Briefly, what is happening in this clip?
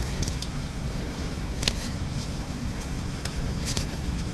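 Dry reed stems crackling as a little bittern shifts on its nest and settles onto the eggs: a handful of short, sharp ticks and rustles over a steady low background hiss.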